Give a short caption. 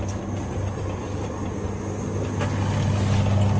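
Steady low hum over the noise of boiling liquid in a cooking pot.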